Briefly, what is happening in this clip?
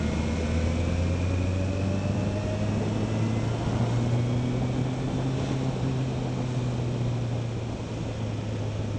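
Motorcycle engine running under load on an uphill ride.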